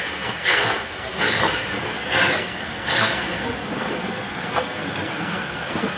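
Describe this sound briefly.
NSW 32 class steam locomotive 3237 passing under steam.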